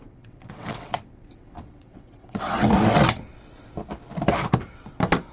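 Cardboard shipping case being opened by hand: scattered scrapes, rubs and knocks of the cardboard, with one loud tearing rasp about two and a half seconds in and a cluster of sharper knocks near the end.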